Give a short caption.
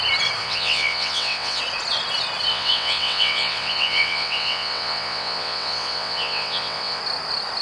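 Outdoor park ambience: a steady, high, pulsing trill runs throughout over a soft wash of background noise.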